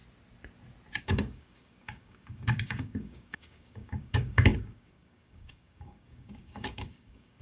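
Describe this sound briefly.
Irregular clicks, taps and light knocks as the body of a Haldex tractor protection valve (an air brake valve) is pulled apart, handled and set down on a stainless steel workbench.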